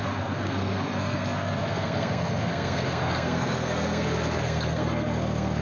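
A New Holland farm tractor's diesel engine running steadily at an even pitch, working along a burning stubble field to cut a firebreak.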